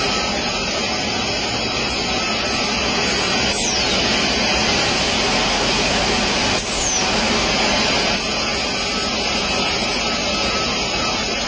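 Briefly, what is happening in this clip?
Vertical band sawmill running and ripping a squared log on its carriage: a loud, steady whir of blade and machinery, with a few brief high squeals that slide downward.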